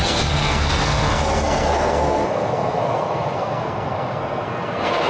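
Twin turbofan jet engines of the Embraer ERJ-145-based Netra AEW&CS at takeoff power: a loud rushing noise with a whine that falls in pitch as the aircraft climbs past. The deep rumble drops away about two seconds in, and the noise swells again near the end with another falling whine.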